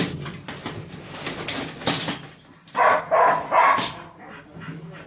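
Dog on a wooden porch deck: knocks and clicks of steps on the boards, then three short, loud cries from the dog about two and a half seconds in. The sound cuts off near the end.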